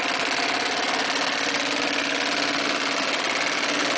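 Consew 327RB-1 industrial sewing machine running steadily at speed, stitching through fabric with a rapid, even rhythm, then stopping abruptly at the end.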